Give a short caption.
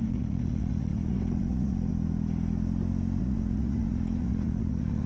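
Off-road vehicle engine running at low revs.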